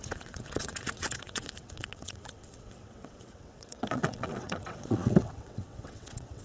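Close handling noise as a small freshly caught fish is grabbed and held in the hand: a run of quick clicks and rustles, then a few louder scuffs about four to five and a half seconds in.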